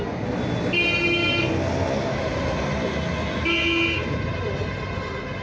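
Two short vehicle horn toots, the first about half a second in and the second about three and a half seconds in, over a steady rumble of traffic.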